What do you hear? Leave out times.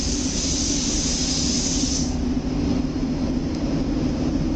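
Gravity-feed paint spray gun hissing as compressed air atomises the paint, with several brief breaks where the trigger is let off.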